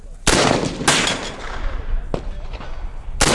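Short-barrelled semi-automatic Palmetto State Armory pistol-format rifle firing single shots: three loud cracks, about half a second in, a second in and near the end, each trailing off in a range echo. There is a fainter shot in between.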